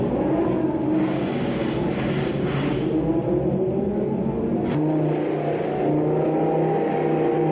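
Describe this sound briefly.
GT race car engines running loudly at low pit-lane speed, their notes rising and falling slightly.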